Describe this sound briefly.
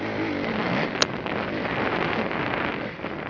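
Enduro dirt bike engine revving up and dropping back again and again as the throttle is worked over a rough trail, mixed with wind and rattle on a helmet-mounted camera.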